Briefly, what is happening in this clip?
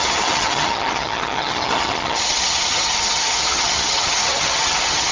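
Loud, steady hiss from a train standing at the platform.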